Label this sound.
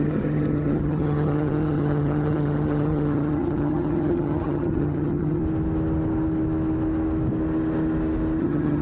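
outboard motor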